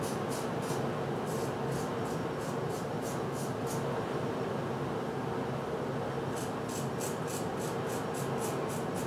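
Gem Jr single-edge safety razor scraping through stubble on the upper lip in short, quick strokes, about three a second. The strokes break off for two or three seconds in the middle, then resume. A steady low hum sits underneath.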